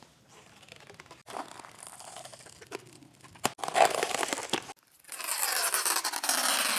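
Clear protective plastic film being peeled off a car's painted fender and headlight, crinkling and crackling. After a brief pause, a louder steady stretch of peeling begins about five seconds in.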